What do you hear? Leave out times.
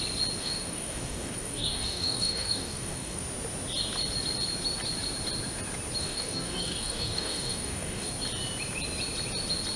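Songbirds singing faintly in the forest.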